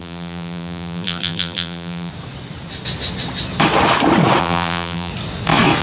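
Insects buzz steadily with short bursts of rapid chirping. About three and a half seconds in, a louder rushing splash sets in as a giant snakehead (toman) strikes and thrashes at a surface lure.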